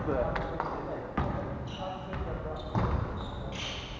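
Volleyball play in a gymnasium: the ball is struck and lands on the wooden floor in several sharp smacks, with short shoe squeaks and players' voices echoing in the hall.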